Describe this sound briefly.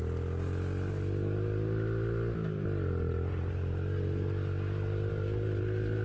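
Pit bike engine running under throttle as the bike is ridden along a dirt trail.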